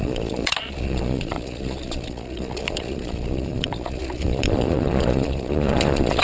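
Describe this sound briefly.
Mountain bike riding over a dirt trail, heard from a camera mounted on the bike: a continuous low rumble of tyres and wind on the microphone, with rattling from the bike.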